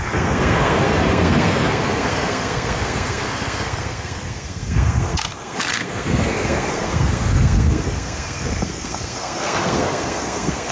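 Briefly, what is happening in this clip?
Small sea waves washing in over a sandy shore, a steady surf hiss.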